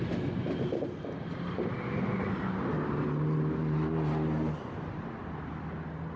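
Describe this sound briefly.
Passenger coaches of a Regio Express train rolling past on the electrified main line, the wheels clattering over rail joints.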